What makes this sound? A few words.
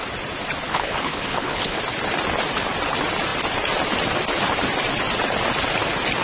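rain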